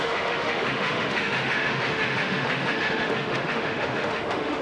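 Toy electric train rolling past close by on three-rail track: a steady, dense clatter of its wheels over the rail joints.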